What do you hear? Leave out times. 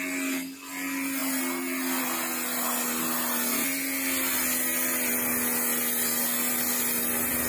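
Pressure washer running while its jet sprays water onto the rusty steel compressor tank. It is a steady machine drone over a water hiss.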